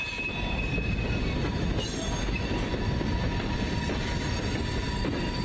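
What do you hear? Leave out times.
CSX freight train's hopper and gondola cars rolling past on a curve: a steady noise of steel wheels on rail with a high wheel squeal held in several tones.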